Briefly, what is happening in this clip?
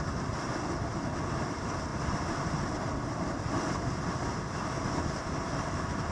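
Steady vehicle noise: an even rumble and rush that continues without breaks or any single loud event.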